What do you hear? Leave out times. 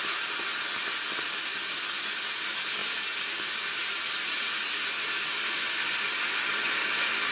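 Homemade potassium chlorate–fuelled model rocket motor burning in a static test with a steady hiss.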